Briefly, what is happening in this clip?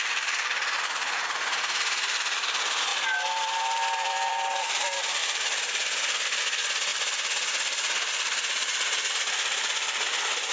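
LNER Peppercorn A1 Pacific 60163 Tornado, a three-cylinder steam locomotive, passes at speed hauling its coaches, its exhaust working hard after a long climb and its wheels running over the rails.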